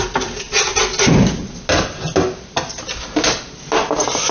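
Spatula scraping under salmon fillets on a nonstick electric skillet and clacking against a thin black plastic tray: irregular scrapes and sharp knocks, the loudest about one and a half seconds in and just before four seconds.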